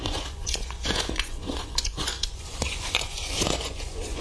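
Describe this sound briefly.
Crunching and chewing of crushed matcha ice, picked up close by a collar mic, in a dense run of crisp crunches, with a metal spoon scraping through the ice in a plastic basin.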